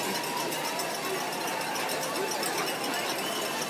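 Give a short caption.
Roadside crowd of spectators cheering and chattering, with a few long held calls, over the footsteps of a pack of marathon runners on the pavement.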